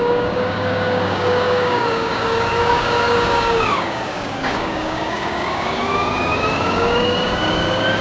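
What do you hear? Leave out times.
Aircraft rescue and firefighting crash truck's engine and pump whining while it sprays water onto an aircraft fire, over a steady rush of spray and flames.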